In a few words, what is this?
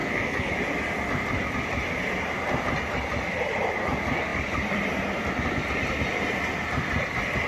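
steam train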